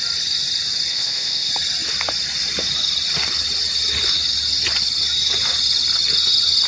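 A steady, high-pitched chorus of insects, with a few faint short ticks scattered through it.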